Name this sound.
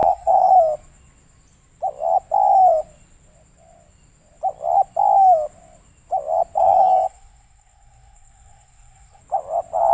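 dove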